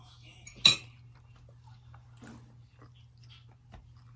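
A single sharp click about a second in, then faint scattered taps and ticks of fingers on a tablet screen, over a steady low hum.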